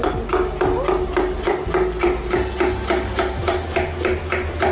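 A bottle brush scrubbing the inside of a copper water bottle, knocking against the metal walls in quick, even strokes, about five a second.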